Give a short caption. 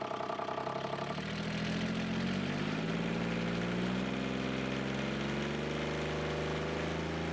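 Daihatsu CLMD 30 marine diesel engine running steadily at idle, around 1,000 rpm.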